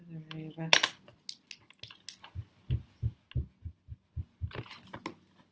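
A pencil set down on the desk with a sharp click, then a Mono plastic eraser rubbed back and forth over paper, its strokes knocking about three times a second on the tabletop, and a clatter near the end as the eraser is put down.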